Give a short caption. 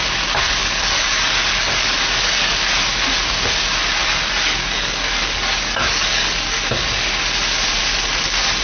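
Soy sauce egg fried rice sizzling steadily in a frying pan on a gas burner while it is stirred and tossed with a wooden spatula. A few sharp knocks break through the sizzle.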